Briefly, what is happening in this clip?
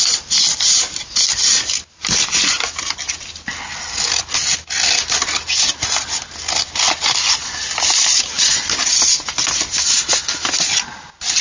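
Crumpled brown packing paper crinkling and rustling as it is handled, smoothed and folded, in irregular bursts with a few short pauses.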